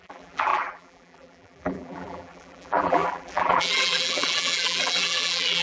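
Wooden planks being handled: a few separate knocks and scrapes as boards are picked up and laid down. Just before 4 s a steady hiss with a low hum starts abruptly and continues, louder than the knocks.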